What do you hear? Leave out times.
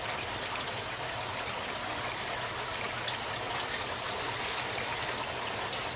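Steady trickle of pumped water running from a PVC outlet pipe into an aquaponics grow bed of lava rock.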